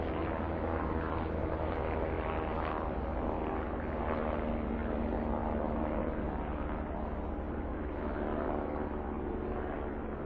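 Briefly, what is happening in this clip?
Formation of helicopters flying by overhead: a steady rotor and engine drone with a deep low rumble.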